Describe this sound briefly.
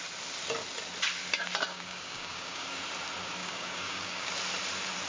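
Egg and chicken sizzling in hot oil in a steel wok, with a metal wok spatula scraping and clacking against the pan as the egg is scrambled.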